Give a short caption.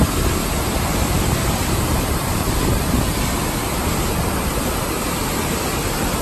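Steady loud rush of a big waterfall pouring over rock close at hand.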